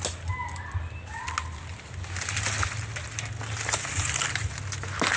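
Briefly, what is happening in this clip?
Dry nipa palm fronds and leaf litter rustling and crackling as they are pushed aside and handled, with scattered sharp snaps.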